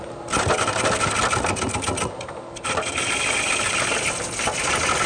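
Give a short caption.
Gouge cutting a spinning green birch log on a wood lathe, rough-turning the blank round.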